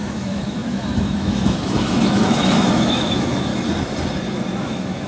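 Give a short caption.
Vintage Lisbon two-axle tram running past on street rails.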